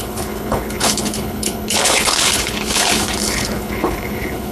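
Plastic cling wrap crinkling as hands fold it tightly around a piece of meat: several short rustles, loudest about two seconds in.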